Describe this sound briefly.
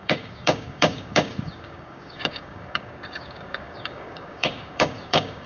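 Hammer blows on a steel drift bar held against an excavator final drive bearing, knocking the bearing out of its housing. Sharp metallic strikes come in bursts of two to six blows.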